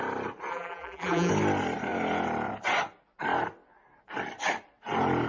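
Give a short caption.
A large animal roaring over and over.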